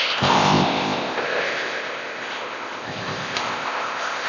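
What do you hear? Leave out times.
Ice hockey skate blades scraping and carving on rink ice.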